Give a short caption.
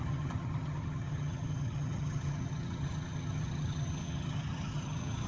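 Motorcycle engine running steadily at low revs with road noise, picked up by the bike's own camera.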